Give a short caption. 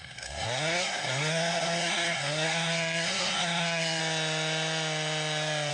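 Large professional two-stroke chainsaw cutting trembesi wood.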